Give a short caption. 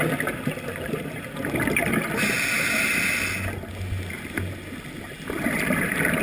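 Scuba diver breathing through a regulator, heard underwater.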